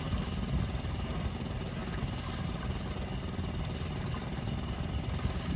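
Boat engine idling steadily, a low rumble with a faint hum above it.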